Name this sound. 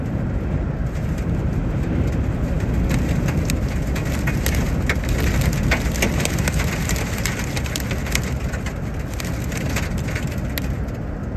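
wind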